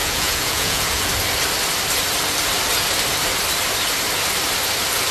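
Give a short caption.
Heavy rain falling steadily: an even hiss with a few faint drip ticks.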